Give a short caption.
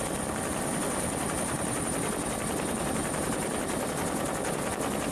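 Helicopter running steadily in flight, heard from aboard: a rapid, even chopping of the rotor blades over engine noise, with a steady high tone above it.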